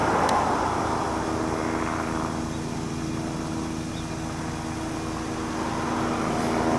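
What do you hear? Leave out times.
Helicopter flying overhead: a steady engine and rotor drone that swells and eases several times.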